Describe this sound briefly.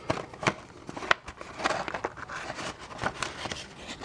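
Taped paper mailing envelope being torn open by hand: irregular crinkling, rustling and ripping of paper.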